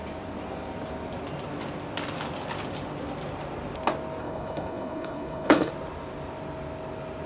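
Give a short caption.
Clinks and knocks of crockery and utensils being handled while a rice bowl set meal is plated, over a steady kitchen hum.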